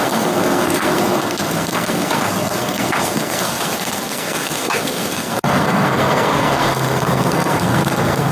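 Light rain falling faintly: a soft steady hiss with scattered sharp drops, the loudest about three and five seconds in.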